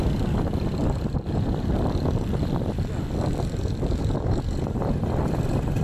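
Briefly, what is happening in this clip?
Engine of a moving vehicle running steadily at road speed, a constant low drone with a faint whine above it, and wind rushing over the microphone.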